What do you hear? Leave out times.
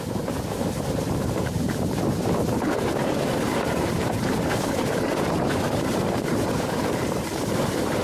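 Sled sliding fast over packed snow.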